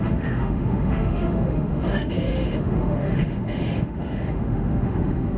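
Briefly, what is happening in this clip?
A woman's voice over the steady road and engine noise of a moving car, heard from inside the cabin.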